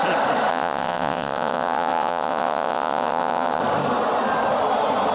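Many voices reciting Quranic verses together in unison, a loud, dense, steady chorus in which no single voice stands out.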